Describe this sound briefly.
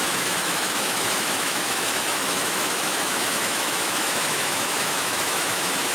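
Wide waterfall pouring over a rock ledge into a pool: a steady, even rush of falling water. A thin, steady high tone runs above it.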